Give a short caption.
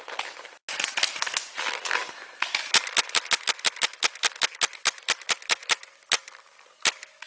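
Paintball markers firing.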